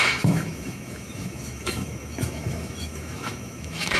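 Rolling chapati dough on a wooden rolling board: a sharp knock just after the start and a duller thump about half a second later, then a few light taps of the wooden rolling pin and dough against the board.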